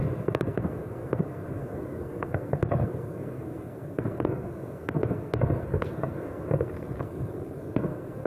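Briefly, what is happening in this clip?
Aerial firework shells bursting.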